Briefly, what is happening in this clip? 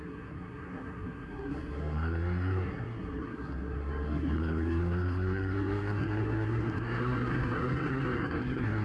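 Honda CG 150 Fan's single-cylinder four-stroke engine pulling away.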